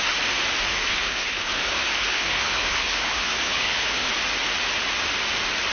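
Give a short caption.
Heavy rain pouring steadily in a strong wind, a dense even hiss.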